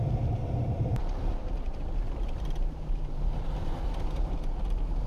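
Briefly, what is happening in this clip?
Pickup truck driving fast on a dirt road, heard from inside the cab: the engine runs steadily under a constant rumble of tyre and road noise.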